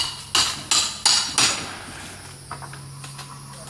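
Five quick hammer blows, about three a second, that then stop, followed by a few faint clicks.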